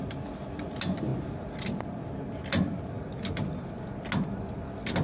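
Irregular short metallic clicks and knocks as a worker handles the coupling gear between a locomotive and a coach, over a steady machinery hum.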